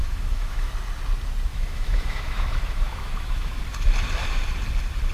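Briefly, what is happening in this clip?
Wind buffeting the camera's microphone in a steady low rumble, over water lapping in the shallows.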